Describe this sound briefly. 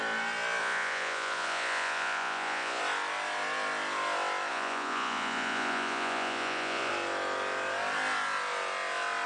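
Electric buffers polishing aluminum truck wheels, their motors whining steadily with the pitch rising and falling as the buffs are pressed on and eased off.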